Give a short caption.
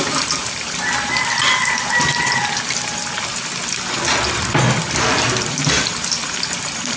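Tofu blocks pan-frying in hot oil in a stainless steel skillet: a steady crackling sizzle.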